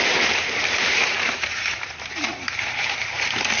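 Crumpled brown kraft packing paper rustling and crinkling as it is lifted out of a cardboard box, loudest in the first second or so.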